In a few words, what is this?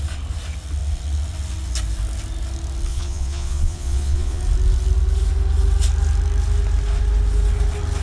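motor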